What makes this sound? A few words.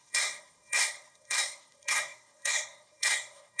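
blacksmith hammer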